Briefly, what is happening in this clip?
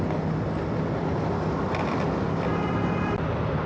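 Motor vehicle running steadily with road noise and a constant low engine hum.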